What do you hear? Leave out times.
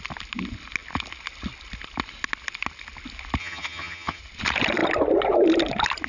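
Floodwater sloshing and splashing around a waterproof action camera housing, with many sharp ticks of water and rain striking the housing.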